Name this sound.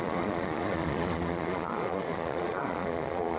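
electric train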